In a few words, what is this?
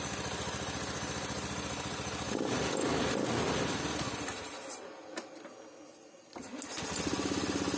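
scooter engine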